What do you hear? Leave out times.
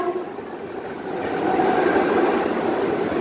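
Passenger coaches rolling past along a station platform with a steady rumble, as the train arrives.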